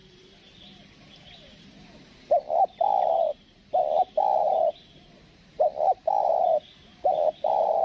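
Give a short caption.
Spotted dove cooing.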